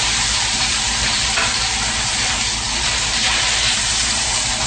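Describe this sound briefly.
Chicken breasts sizzling in olive oil and butter in a skillet over high heat, turned prosciutto side down to finish, with a wooden spatula moving them in the pan.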